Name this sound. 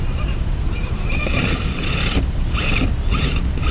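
RC truck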